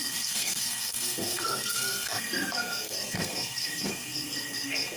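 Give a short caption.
A cricket chirping in fast, even, high pulses throughout, with a few sharp clinks of cookware.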